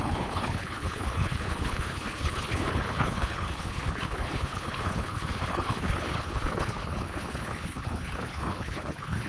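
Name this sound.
motorcycle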